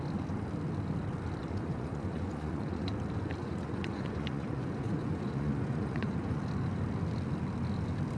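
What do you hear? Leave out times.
Wind rushing over the microphone and road rumble on a moving bicycle, with scattered clicks and rattles.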